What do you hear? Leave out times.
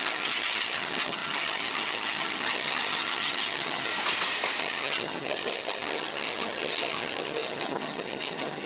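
R46 New York City Subway train rolling into the station past the microphone, wheels clattering over the rail joints and brakes squealing thinly as it slows.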